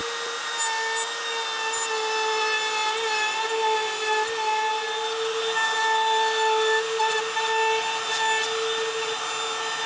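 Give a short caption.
Circular saw in a homemade panel saw cutting a wood panel.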